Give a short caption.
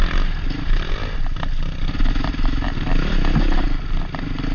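KTM 990's V-twin engine ridden over a rough gravel and rock track, its note rising and falling with the throttle, with stones clattering and knocking under the tyres and chassis.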